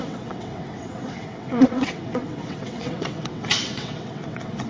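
A flying insect buzzing in short passes close by, with two sharp clicks about two and three-and-a-half seconds in.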